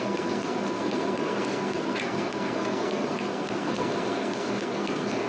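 Quick, fairly even ticking, about four light clicks a second, over a steady room hum.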